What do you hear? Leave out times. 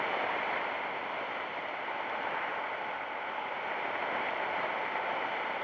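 Yamaha MX King motorcycle on the move.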